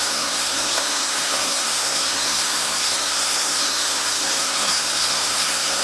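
Steady high hiss of machine-shop background noise.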